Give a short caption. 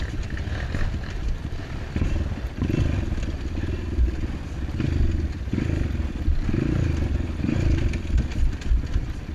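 Dirt bike engine on a rough trail, revving up and falling back as the rider works the throttle, with the bike's clatter over the bumps.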